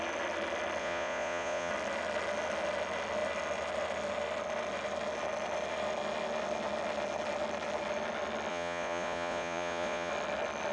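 Small two-transistor pulse motor of Lidmotor's design running on 9 volts, a diametrically magnetized magnet spun by a single coil on a plastic pill-bottle body: a steady buzz with a thin high whine above it.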